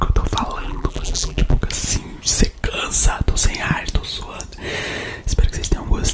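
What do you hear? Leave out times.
Close-miked ASMR mouth sounds: a string of wet tongue clicks and lip smacks mixed with breathy whispering.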